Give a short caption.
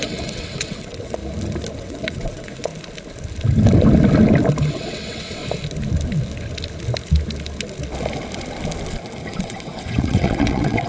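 A scuba diver breathing through a regulator underwater.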